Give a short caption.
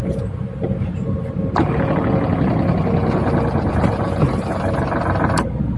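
Seaflo diaphragm water pump running quietly under pressure, a steady low hum.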